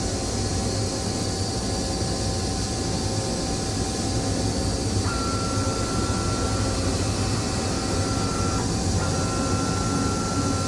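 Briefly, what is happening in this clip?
Agie Agietron Advance CNC die-sinking EDM machine running under power: a steady hum and hiss.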